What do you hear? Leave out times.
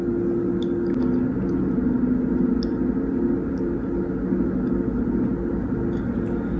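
Crusty baguette sandwich being squeezed, bitten and chewed.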